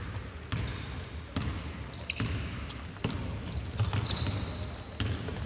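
A basketball being dribbled on a gym court, a bounce about every 0.8 seconds, with high, short sneaker squeaks in the middle.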